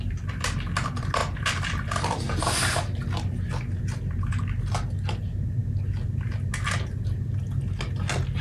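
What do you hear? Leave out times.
Raccoons chewing and crunching dry kibble, a run of irregular crunches and crackles, over a steady low hum.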